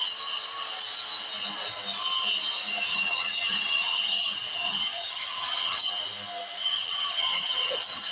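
Brushless wall chaser (wall groove cutter) running loaded, pressed into a wall as it cuts a groove: a steady high whine over loud, continuous grinding.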